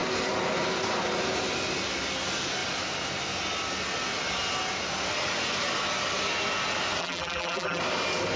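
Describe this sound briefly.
Hydraulic power pack of a high shear mixer granulator running while it drives the stainless-steel lid closed: a steady motor-and-pump hum.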